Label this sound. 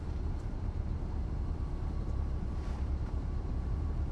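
bus engine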